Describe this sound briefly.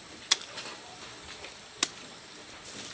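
Kitchen utensils knocking and clattering.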